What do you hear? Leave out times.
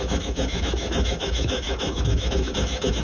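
Black Sharpie permanent marker scribbling back and forth on paper as a small shape is coloured in solid: a faint, rapid scratching of the felt tip.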